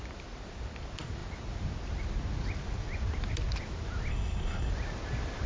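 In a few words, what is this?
rifle magazine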